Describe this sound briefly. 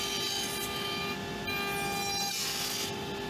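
CNC router spindle with a V-bit cutting walnut inlay strips on a wood blank turning in a rotary 4th axis. A steady spindle whine runs throughout, broken by four spells of louder, aggressive cutting noise as the bit bites into the wood.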